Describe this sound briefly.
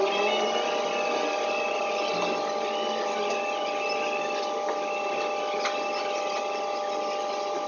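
Fast-forwarded background sound: a faint steady electrical hum made of several even tones.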